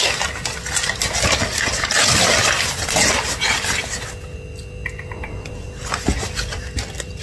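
Rustling and crinkling of vegetable packaging being handled, in irregular bursts, loudest about two and a half seconds in and quieter in the second half.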